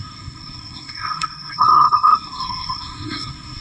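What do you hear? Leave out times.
Zebra dove (perkutut) cooing.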